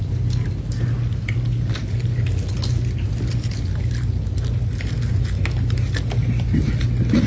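Small scattered crinkles and clicks of prepackaged plastic communion cups being handled and the wafers eaten, over a steady low hum, with a soft bump about seven seconds in.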